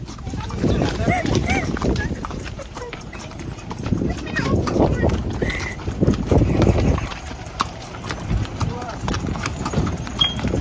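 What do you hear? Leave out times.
Several horses walking close together, their hooves clip-clopping irregularly on packed dirt and gravel, with voices talking nearby.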